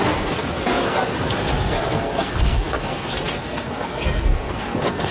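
Strong lodos gale gusting and rumbling heavily on the microphone, with scattered knocks and rattles of debris and set pieces. Two heavy gusts come about two and a half and four and a half seconds in.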